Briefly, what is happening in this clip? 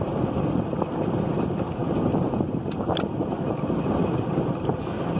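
Motorboat engine idling out of gear, a steady low running sound, with wind buffeting the microphone.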